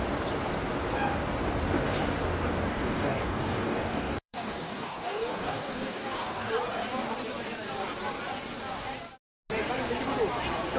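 Cicadas in the trees, a dense, steady, high-pitched buzzing, with faint chatter of passers-by underneath. It cuts out to silence twice for a moment and comes back louder after the first break.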